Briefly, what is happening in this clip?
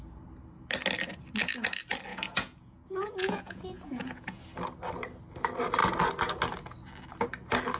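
Small plastic toy packaging being handled and unwrapped.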